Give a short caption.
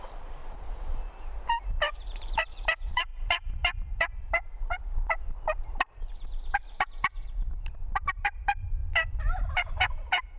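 Merriam's wild turkey gobbling repeatedly from its roost, several bursts of rapid rattling notes, over a steady low rumble of wind on the microphone.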